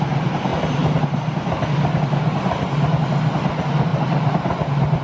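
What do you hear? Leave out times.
Diesel locomotive horn blowing a blast.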